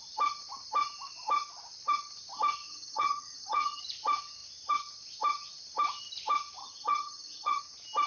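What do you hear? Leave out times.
White-breasted waterhen calling monotonously.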